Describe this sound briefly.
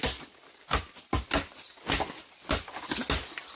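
A bamboo stalk being chopped at its base with a blade.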